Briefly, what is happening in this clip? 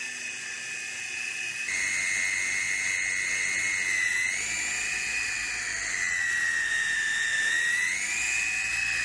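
Small battery-powered RC toy helicopter's electric motors and rotor blades giving a steady high-pitched whine.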